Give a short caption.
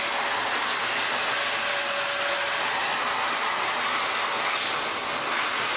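Electric heat gun blowing hot air to shrink wrap-around heat shrink tubing onto a cable bundle: a steady rushing hiss with a steady whine from its fan motor.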